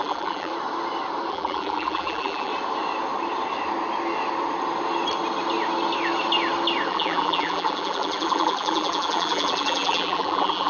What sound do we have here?
Sound effects > Animals
birds chirping in the morning.